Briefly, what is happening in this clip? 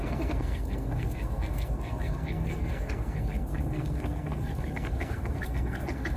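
Mallard ducks quacking repeatedly, over a steady low rumble.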